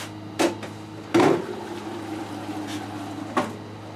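Three sharp knocks and clunks of parts and tools being handled and set down on a wooden workbench, the loudest about one and a half seconds in, ringing briefly. A steady low hum runs underneath.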